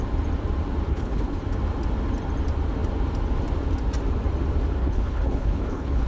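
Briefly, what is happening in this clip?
Steady low road and engine rumble inside a van's cabin while it is driven.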